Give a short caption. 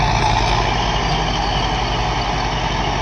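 Diesel tractor engine running steadily under load while pulling a rotavator (rotary tiller) through dry soil.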